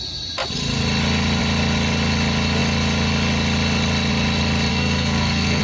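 A sharp click about half a second in, then a steady low electrical hum with an even hiss over it, as the ArcJet test-stand equipment switches on and keeps running.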